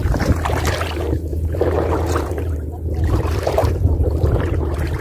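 Wind rumbling on the microphone, with shallow seawater lapping and trickling over the exposed reef flat at low tide.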